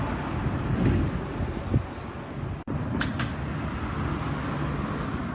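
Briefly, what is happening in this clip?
Low, uneven outdoor rumble with no animal calls.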